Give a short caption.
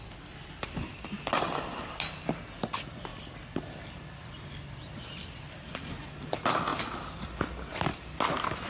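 Cricket bat striking a cricket ball.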